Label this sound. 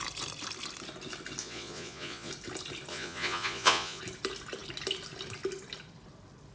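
pouring water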